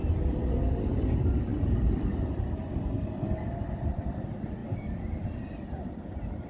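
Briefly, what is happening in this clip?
Lowa ET54 two-car tram running through tight curves, its wheels squealing on the rails with a steady high tone.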